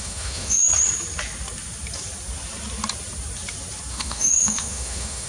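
Two short, high-pitched chirping calls from an animal, about four seconds apart, each sliding quickly up and then holding briefly. A few faint clicks come between them.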